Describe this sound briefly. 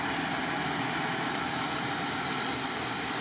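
Engine-driven flood pump running steadily at a constant pace.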